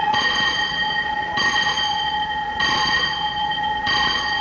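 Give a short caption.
School bell ringing for break time.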